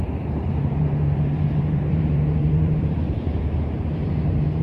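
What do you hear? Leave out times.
A steady low engine drone holding one pitch.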